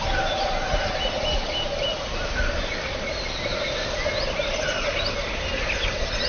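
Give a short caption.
Many birds chirping and calling at once, a dense woodland chorus of short high calls over a steady lower hum.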